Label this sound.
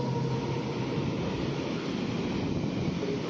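freight train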